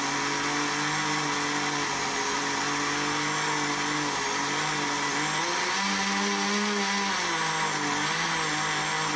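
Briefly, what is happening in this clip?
Countertop jug blender's motor running steadily, blending apple pieces with milk and aloe vera drink into a shake.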